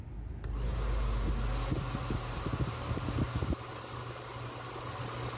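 Handheld hair dryer running: a steady rush of fan and airflow with a low motor hum, and a few low thumps about two to four seconds in. It is blowing only slightly warm air, which the repairer suspects comes from a heating element with a poor connection at one of its ends.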